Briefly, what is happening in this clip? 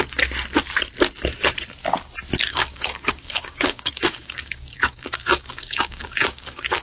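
Close-miked chewing of raw shrimp topped with flying fish roe.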